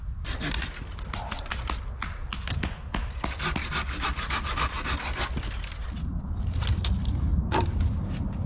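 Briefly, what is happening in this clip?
Hand saw cutting a dry dead branch for firewood in two bouts of quick back-and-forth strokes, with sharp cracks and knocks of wood in between.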